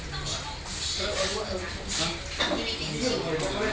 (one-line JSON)
{"title": "Beitou, Taipei - In the restaurant", "date": "2013-04-01 12:26:00", "description": "In the restaurant, Several workers are to discuss the news on television, Sony PCM D50 + Soundman OKM II", "latitude": "25.14", "longitude": "121.50", "altitude": "24", "timezone": "Asia/Taipei"}